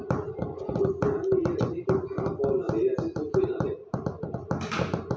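Rapid, irregular taps and clicks on a tabletop, several a second, from hands and a pet parakeet at play.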